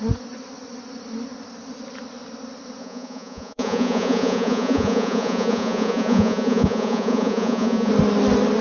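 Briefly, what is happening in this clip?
Swarm of honeybees (Apis mellifera) buzzing as they settle into a wooden hive box.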